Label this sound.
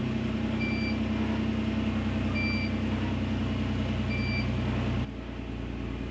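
car engine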